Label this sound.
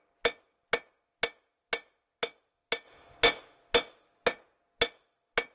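hammer on anvil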